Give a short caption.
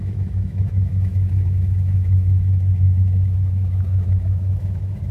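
Kubota combine harvester running while it cuts rice, heard as a steady low engine hum with little change.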